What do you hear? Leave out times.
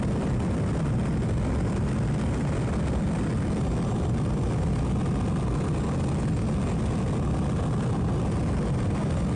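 Steady road and engine noise of a moving car heard inside its cabin: a constant low rumble from tyres and engine.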